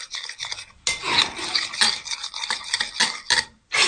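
A spoon stirring a runny mix of shampoo, shaving foam and boric acid in a glass bowl, scraping and clinking against the glass. There are several sharp clinks and a few short scrapes.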